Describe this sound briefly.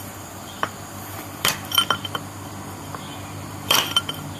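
Hammer blows on a steel chisel held against the universal joint of a Mitsubishi Storm's propeller shaft.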